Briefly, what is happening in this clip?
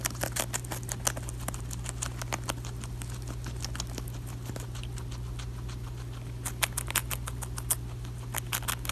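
A guinea pig chewing and crunching crisp food in quick sharp clicks.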